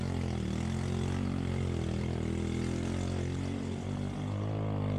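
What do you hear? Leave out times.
Small step-through motorbike engine running under the load of two riders, heard close from the pillion seat.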